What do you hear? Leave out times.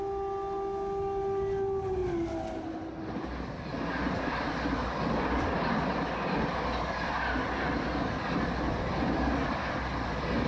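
Express train passing at speed.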